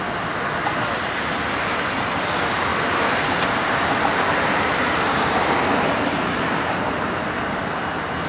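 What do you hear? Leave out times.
Amtrak California Zephyr passenger train rolling slowly through a rail yard, heard from a distance as a steady rumble within a continuous wash of outdoor noise.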